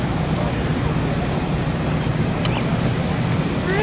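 Steady outdoor street background noise: a low rumble with a hiss over it, unchanging, with one faint click a little past halfway.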